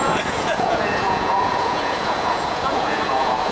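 Busy city street ambience: steady traffic noise with indistinct chatter of people nearby and a few small clicks.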